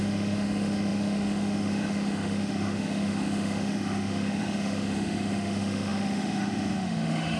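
John Deere 3040 tractor's six-cylinder diesel engine running hard at a steady, constant pitch while pulling a sled. Near the end the engine note dips and climbs again.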